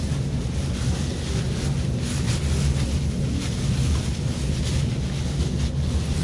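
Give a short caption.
Soft, faint rustling of clear plastic gloves handling a plastic hair-frosting cap, over a steady low hum.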